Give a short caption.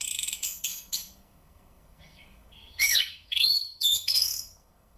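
Orange-headed thrush (anis merah) singing loudly.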